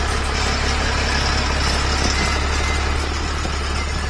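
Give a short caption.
Vehicle engines running at low, steady revs, a deep hum that steps to a new pitch a few times, over a haze of trail and wind noise.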